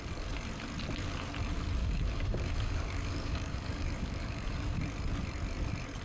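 Wind buffeting the camera's microphone as a mountain bike rolls along a paved road, a rough low rumble with a few light clicks from the bike.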